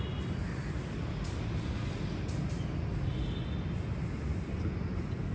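Steady low rumble of city traffic, with two brief high-pitched sounds, one near the start and one about three seconds in.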